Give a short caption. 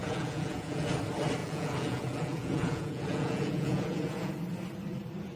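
Twin GE CF34 turbofan engines of an Embraer ERJ-175 airliner climbing out overhead after takeoff.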